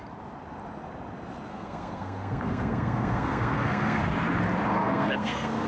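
A road vehicle passing close by: engine and tyre noise builds over a few seconds, with a steady low engine hum under it, and is loudest about four and a half seconds in.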